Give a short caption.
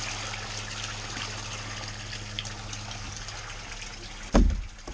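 Water from a submersible pump's PVC return pipe splashing steadily into a pool pond, over the pump's steady low hum.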